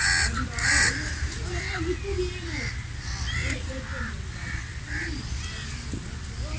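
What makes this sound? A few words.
crow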